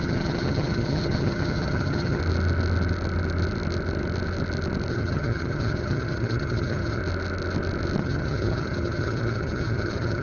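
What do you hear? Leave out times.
Yamaha Lagenda 115Z underbone's single-cylinder four-stroke engine running steadily at highway cruising speed, under a constant rush of wind and road noise.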